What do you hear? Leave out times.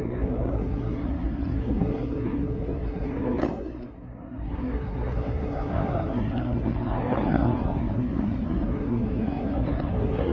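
Outdoor ambience.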